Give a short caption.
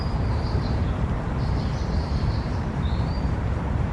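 Steady low rumble of distant city traffic.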